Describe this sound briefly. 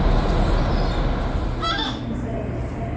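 A steady low rumble.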